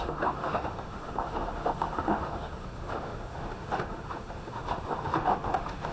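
A long cardboard box being handled and opened by hand: scattered light rustles and taps, with a few sharper clicks.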